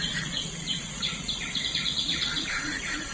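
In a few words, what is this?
wildlife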